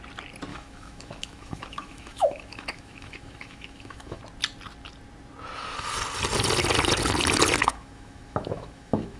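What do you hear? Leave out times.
Close-miked eating sounds: soft chewing and small mouth clicks.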